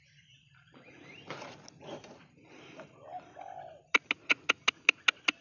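Birds calling among the palms, then in the last two seconds a loud, rapid run of about ten sharp clicks at roughly five a second.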